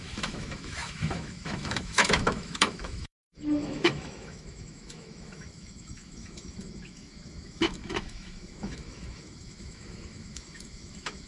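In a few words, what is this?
campfire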